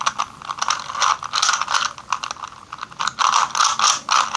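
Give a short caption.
Plastic 3x3 Rubik's cube being turned fast by hand: bursts of rapid clicking, rattling layer turns broken by short pauses.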